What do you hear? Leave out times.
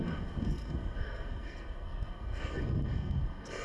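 Wind buffeting a head-mounted camera's microphone, under a climber's breathing.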